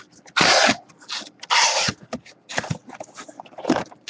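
Cardboard boxes and packaging being handled: a few short scraping, rustling rasps, the loudest about half a second and two seconds in.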